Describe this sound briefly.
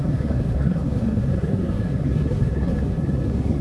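Helicopter in flight heard from inside the cabin.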